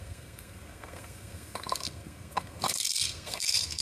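Plastic toys on a baby's activity-center tray clicking and rattling as the baby handles them: a few light clicks, then two louder rattles about three seconds in and near the end.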